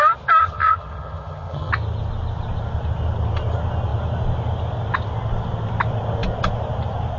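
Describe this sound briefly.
Wild turkey calling.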